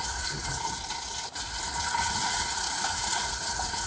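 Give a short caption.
Chicken wings sizzling faintly and steadily in oil in a frying pan covered with a glass lid over low heat.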